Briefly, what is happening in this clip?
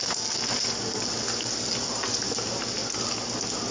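Chopped bacon sizzling steadily in a frying pan, with a wooden spoon stirring and scraping in a pot and small knocks of cookware.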